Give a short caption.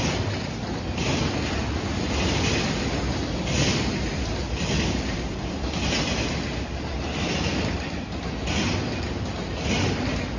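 BNSF double-stack intermodal freight cars rolling past with a steady low rumble of steel wheels on rail.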